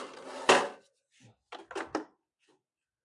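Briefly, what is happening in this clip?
A few knocks.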